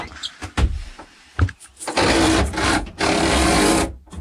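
Metal spiral shower hose of a pull-out shower head rasping as it is drawn out through its fitting and slides back, in two long strokes after a few light clicks of handling. It retracts freely, without sticking.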